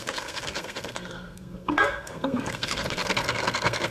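Shaving brush being worked around a shaving-soap bowl to build lather: quick wet swishing with rapid clicks. There is one sharper knock about two seconds in, and the strokes become faster and denser after it.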